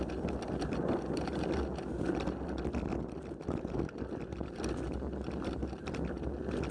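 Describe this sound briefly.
Bicycle ridden over bumpy grass: a continuous rumble of the tyres and the camera mount being jostled, with scattered sharp knocks from bumps.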